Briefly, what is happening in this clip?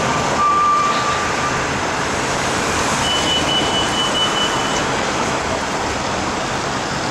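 Steady city street traffic, with cars and a taxi passing and a New Flyer D60HF articulated diesel bus idling at the stop.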